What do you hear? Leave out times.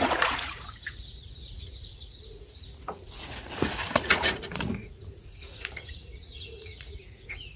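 A hooked Israeli carp thrashing at the water's surface on a pole-fishing line, splashing in several irregular bursts.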